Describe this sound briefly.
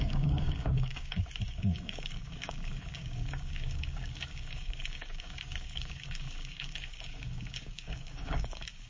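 Underwater sound through a GoPro's waterproof housing.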